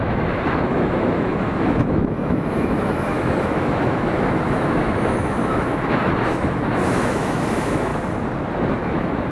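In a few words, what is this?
traffic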